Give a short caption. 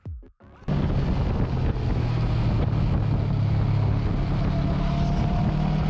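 Riding at speed: heavy wind rush over the microphone with a steady engine drone underneath.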